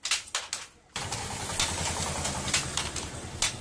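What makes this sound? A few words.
handloom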